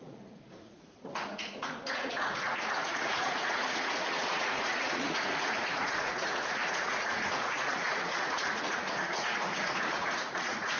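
Audience applauding, breaking out suddenly about a second in and going on steadily, thinning into more separate claps near the end.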